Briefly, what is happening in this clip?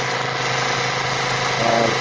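Home-movie film projector running with a steady mechanical whir, its pitch and level unchanging.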